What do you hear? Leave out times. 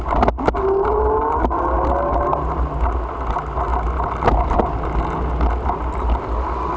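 Steady wind buffeting on the microphone and tyre noise from a moving bicycle.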